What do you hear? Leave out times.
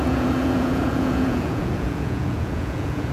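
Steady drone of running diesel machinery.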